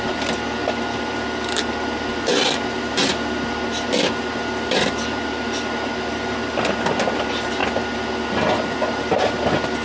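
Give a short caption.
Scattered knocks, clunks and short scrapes of furniture and a hand truck being moved about on a carpeted floor, over a steady room hum.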